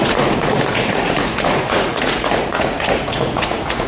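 A small group of people clapping, the quick, uneven claps echoing in a large hard-walled sports hall.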